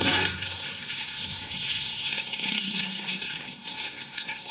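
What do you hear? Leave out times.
Water gushing steadily from the spout of a free-flowing tube well handpump, splashing into a concrete basin, the well flowing on its own without any pump or electricity.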